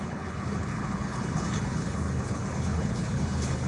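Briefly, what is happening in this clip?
Cabin noise inside a Solaris Urbino 12 III city bus under way.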